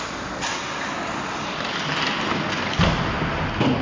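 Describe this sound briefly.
Ice hockey play in a rink: skates on the ice, sharp clacks of stick and puck, and shouts from players and onlookers.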